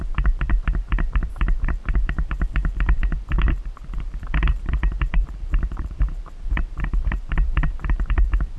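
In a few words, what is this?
horse hoofbeats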